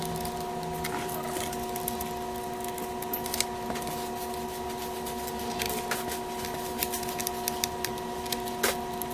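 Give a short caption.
Scattered clicks and small taps of screws and a screwdriver being worked on the plastic underside of a QSC TouchMix-16 mixer.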